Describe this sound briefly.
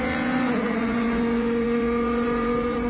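Race car engine heard from inside the cockpit, revving up and down as the driver works through the gears with a sequential shifter. The pitch climbs, breaks at each shift, and falls away under braking.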